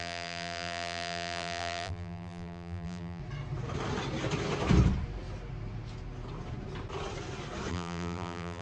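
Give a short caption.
A desk being shoved about on a laminate wood floor: irregular scrapes and knocks.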